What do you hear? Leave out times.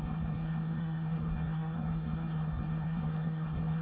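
Rallycross car's engine idling at a perfectly steady, even pitch, heard through the onboard camera.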